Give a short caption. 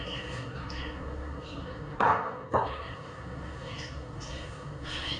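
A gloved hand squishing and kneading a soft mashed-potato and breadcrumb mixture in a glass bowl, with soft wet rustling throughout.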